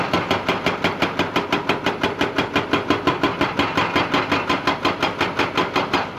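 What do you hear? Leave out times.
Hydraulic rock breaker on a Kobelco excavator hammering rock in rapid, steady blows over the excavator's running engine.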